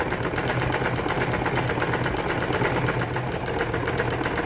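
Sewing machine stitching steadily, a rapid, even clatter of the needle over a low steady hum, as cloth is sewn onto a garment panel.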